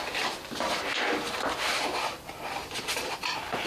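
Cardboard mailer box being opened by hand: the flaps and lid pulled free with a series of short scrapes, rustles and taps of cardboard.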